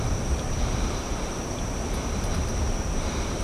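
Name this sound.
insects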